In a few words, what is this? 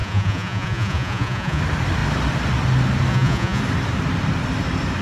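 traffic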